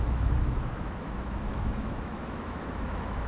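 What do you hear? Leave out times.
Street traffic, with a motor vehicle's engine passing close by.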